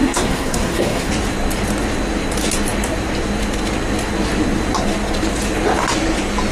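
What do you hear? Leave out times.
A knife cutting pointed gourds (potol) held in the hand, with about eight scattered sharp clicks as the blade goes through and the cut pieces drop onto a steel plate.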